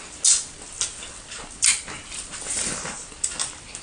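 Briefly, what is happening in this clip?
Person eating biryani by hand with mouth sounds: faint, irregular wet chewing and lip-smacking clicks.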